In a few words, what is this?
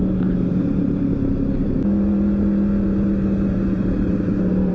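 motorcycle engine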